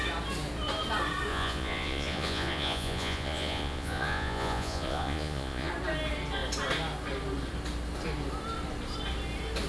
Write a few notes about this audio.
In the convenience store inside, Binaural recordings, Sony PCM D50 + Soundman OKM II